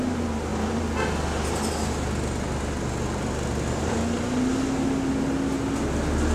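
ADL Enviro400 MMC double-decker bus running on the move, heard from inside the upper deck: a steady low engine drone with a whine from its hydraulic cooling fan. The whine drops about half a second in, climbs again near halfway and falls away at the end.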